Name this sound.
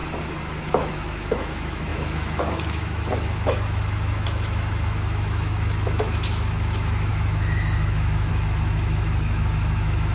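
car engine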